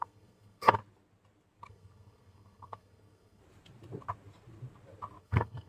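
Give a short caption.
Scattered light clicks and taps of hands and tools handling a phone's plastic housing.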